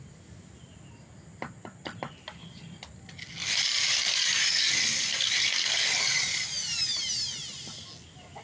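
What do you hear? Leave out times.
Electric hand drill boring into a duralumin knife handle to widen the hole for the blade's tang.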